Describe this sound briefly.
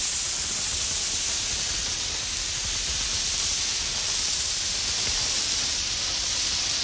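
A steady, even hiss that starts abruptly, with most of its energy high up. It has no distinct impacts or tones.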